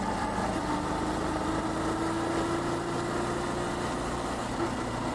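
Honda Cross Cub 110's air-cooled single-cylinder four-stroke engine running while riding, heard from the rider's seat with wind and road noise. Its note rises gently over the first few seconds and eases off about four seconds in.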